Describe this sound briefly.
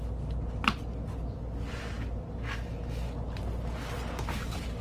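Cardboard mailer box being handled and opened to lift out a vinyl LP: quiet rustling and scraping of cardboard.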